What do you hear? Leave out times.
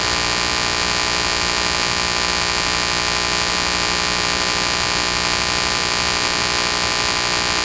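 Steady electrical mains hum with many overtones under an even hiss, unchanging throughout and with no other sound. This is the background noise of a transfer of silent film footage.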